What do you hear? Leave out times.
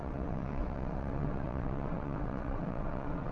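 MAN TGS 33.480 truck's straight-six diesel engine running under way, heard from inside the cab together with road noise.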